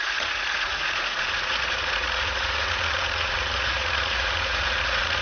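Film projector running: a steady, fast mechanical rattle with hiss, and a sharp click about half a second in as it starts.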